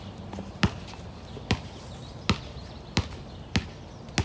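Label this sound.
impacts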